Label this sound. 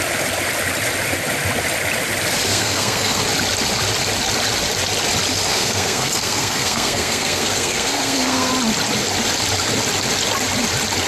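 stream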